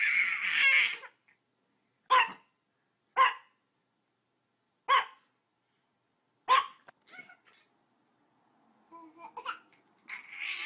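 Dog barking: four short single barks a second or two apart, between longer vocal sounds near the start and near the end.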